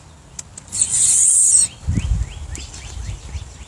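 Small birds chirping outdoors: a run of short, rising chirps about three a second through the second half. Before them comes a loud rustle lasting about a second.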